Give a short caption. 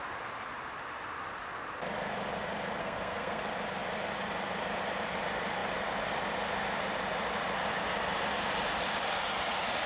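Class 86 electric locomotive and its passenger coaches approaching and passing at speed. The sound swells to a loud rushing with a rhythmic clatter of the wheels.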